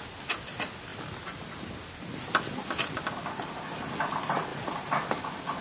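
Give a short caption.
Young mice shifting and scratching in hay bedding: soft rustling in short bouts, with a few sharp little clicks scattered through.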